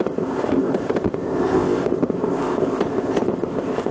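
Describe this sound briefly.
Rooftop fireworks display going off nonstop: a dense run of sharp bangs and crackling pops over a steady rumbling wash of overlapping explosions.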